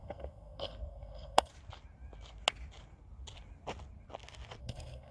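Footsteps on dry, gravelly dirt close by: irregular short crunches and clicks, two of them sharp and loud at about one and two seconds in.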